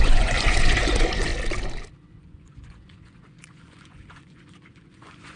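Water splashing and trickling with a low rumble as a caught fish is let back into the water. It cuts off abruptly about one and a half seconds in, leaving near silence.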